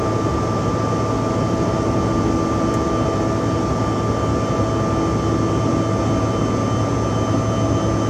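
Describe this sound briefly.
Steady cabin noise of a jet airliner climbing after takeoff, heard from inside the cabin: an even engine and airflow drone with a low hum and several steady whining tones above it.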